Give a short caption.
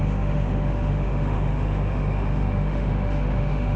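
Steady low machine hum inside an enclosed, air-conditioned Ferris wheel gondola.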